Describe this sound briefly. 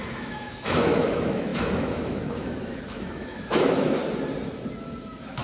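Basketball thumps on a concrete court under a metal roof: about five sharp hits.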